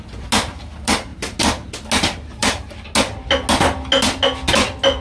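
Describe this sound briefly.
Hand hammer striking a steel knife blank on a steel post anvil, forging the blade hot from the forge.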